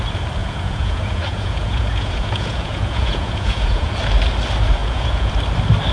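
Wind rumbling on the microphone with faint outdoor background, low in level and without any engine running.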